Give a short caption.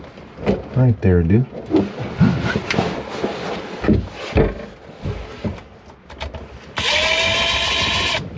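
Knocks and rattles of tools and parts being handled in a sink cabinet.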